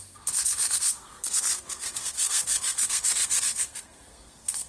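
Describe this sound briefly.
Sandpaper rubbed by hand back and forth over a wooden knife handle.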